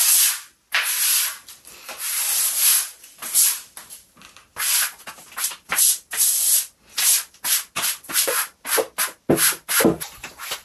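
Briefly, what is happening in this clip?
Rubber-bristled Sseurijalbi broom sweeping hair across a bathroom tile floor.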